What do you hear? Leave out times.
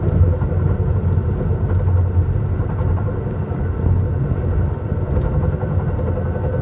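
Steady low rumble of a moving passenger train heard from inside the car.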